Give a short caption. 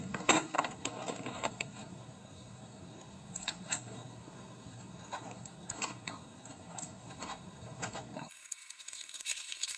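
Plastic parts of a small electrical box being handled and fitted together: scattered clicks, taps and scrapes of the plastic lid against the box.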